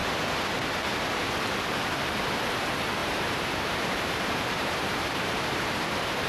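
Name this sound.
tape hiss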